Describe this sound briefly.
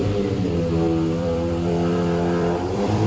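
A 2015 Honda Civic Si's 2.4-litre four-cylinder engine revving up under load on a dyno pull through an aftermarket exhaust with a silencer insert fitted.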